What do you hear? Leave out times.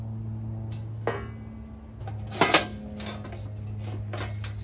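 Metal plates of a folding fire bowl clanking and scraping as they are unfolded and set down, with several separate clanks.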